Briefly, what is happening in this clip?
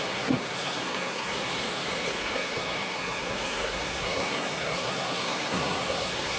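Steady whooshing hum of an electric air blower keeping inflatable decorations inflated.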